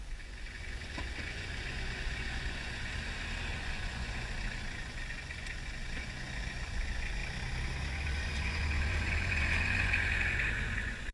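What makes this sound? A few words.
road traffic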